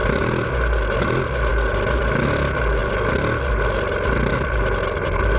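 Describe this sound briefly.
2017 Honda CRF450R's 450 cc single-cylinder four-stroke engine revving hard and falling back over and over as the bike is ridden around a motocross track, the pitch rising and falling without a break.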